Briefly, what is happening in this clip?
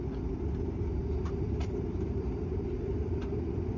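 Dash 8 Q400's Pratt & Whitney PW150A turboprop engine running during start-up with its six-blade propeller turning, heard from inside the cabin: a steady low rumble with a faint steady hum and a few light ticks.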